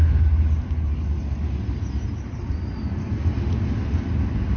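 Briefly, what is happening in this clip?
Approaching DXR-class diesel-electric locomotive.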